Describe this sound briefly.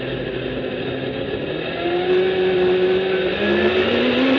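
Sand rail's Suzuki Hayabusa inline-four motorcycle engine running under throttle, its pitch rising and falling over and over as the rail works through the dunes.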